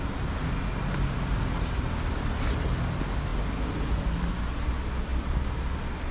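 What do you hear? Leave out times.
City street traffic: a steady low rumble of passing cars and buses.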